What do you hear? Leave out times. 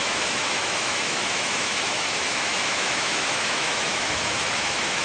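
Heavy rain falling in a loud, steady downpour on trees and foliage, with water streaming off a roof's edge.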